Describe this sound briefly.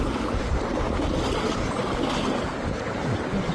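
Shallow stream running over rocks, with splashes from wading and from a cast net being thrown into the water and dragged back. Wind gusts hit the microphone now and then.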